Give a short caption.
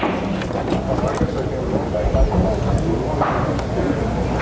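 Pool hall room noise: a steady low hum with indistinct background voices and a few faint clicks.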